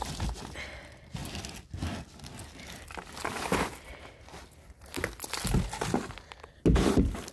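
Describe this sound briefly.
Sand and soil being moved about in a cardboard box: irregular scraping and rustling of the cardboard.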